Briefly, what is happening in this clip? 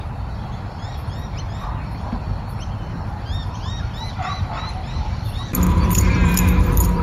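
Wild birds chirping and calling over a low steady rumble.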